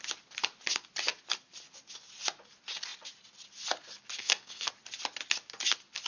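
A deck of tarot cards shuffled by hand, the cards slapping and sliding against each other in quick, irregular clicks, several a second.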